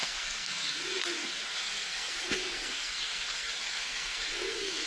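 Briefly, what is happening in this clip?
Pigeon cooing.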